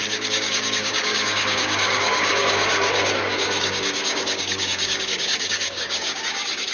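Hand sanding of a bamboo fishing rod section with sandpaper: rapid, even back-and-forth rubbing strokes, with a short break about three and a half seconds in.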